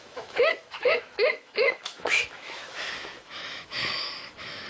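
Small Shih Tzu-type dog playing with a plush toy: four quick high yips, a fifth a moment later, then rhythmic breathy huffing, about two breaths a second.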